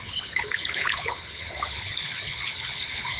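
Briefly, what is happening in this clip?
Water dripping and trickling from a wet cast net as it is gathered by hand, with small splashes from a man wading waist-deep.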